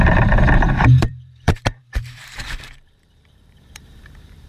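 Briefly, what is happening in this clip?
Loud rattling and rumbling from a camera mounted on a moving golf-range ball-picker cart.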